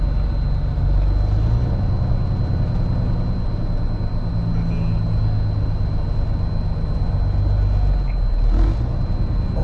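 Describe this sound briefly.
Peterbilt 379 diesel truck engine running in the cab while driving slowly, its pitch shifting a couple of times.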